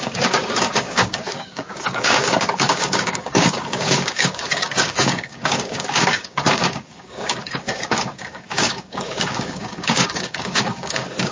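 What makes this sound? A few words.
electric screwdriver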